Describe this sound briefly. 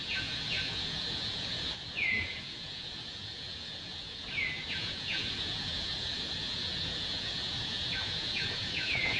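Steady high insect drone, typical of cicadas.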